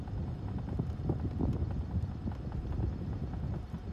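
Wind buffeting the microphone as a rough, uneven low rumble, with scattered light knocks over it.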